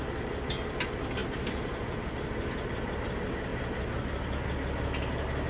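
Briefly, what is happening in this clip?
Tipper truck's diesel engine running steadily.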